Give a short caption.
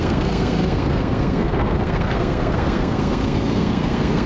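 Go-kart engine running at racing speed, heard from on board the kart with wind buffeting the microphone; the engine note climbs slowly in places as the kart accelerates.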